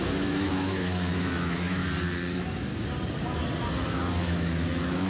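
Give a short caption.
A pack of 450cc single-cylinder four-stroke flat-track motorcycles racing on an indoor dirt track, engines revving up and down as the bikes pass through the turn, echoing in the large hall.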